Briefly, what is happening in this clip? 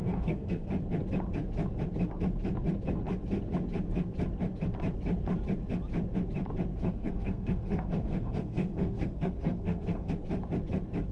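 GWR Grange class steam locomotive 6880 Betton Grange running under way, heard from the footplate: a steady rhythmic exhaust beat and rail clatter.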